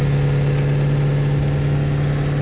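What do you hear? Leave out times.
Pickup truck driving at highway speed, heard from inside the cab: a steady low drone of engine and road noise.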